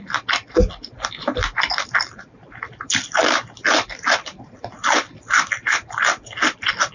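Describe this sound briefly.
A person chewing a mouthful of food close to the microphone, with crisp crunching and wet mouth clicks throughout.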